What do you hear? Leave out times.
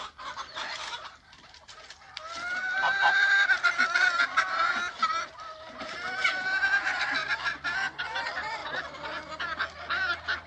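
A flock of chickens clucking continuously, many calls overlapping.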